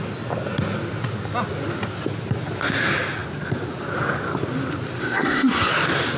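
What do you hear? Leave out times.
Football being kicked on an artificial-turf pitch.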